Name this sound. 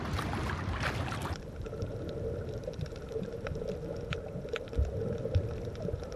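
underwater ambience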